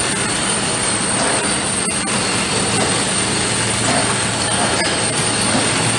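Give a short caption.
Slat-chain bottle conveyors and their electric drive motors running on a juice bottling line, a steady dense mechanical noise with a low hum.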